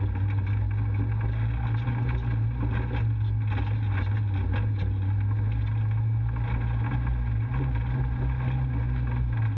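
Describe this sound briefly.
Off-road race vehicle's engine running hard on a dirt course over a steady rush of wind and road noise.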